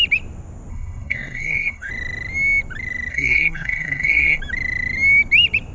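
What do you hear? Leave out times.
Bamboo bird whistle blown to imitate waterbird calls and lure the birds in. First comes one long clear note.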